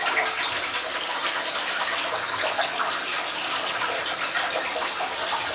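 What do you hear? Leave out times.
Steady aquarium water noise: the tank's filter and aeration keep water trickling and bubbling without a break, a continuous hiss full of tiny crackles.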